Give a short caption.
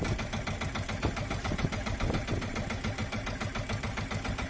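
The small engine of a motorized outrigger fishing boat running steadily, a fast even putter that does not change.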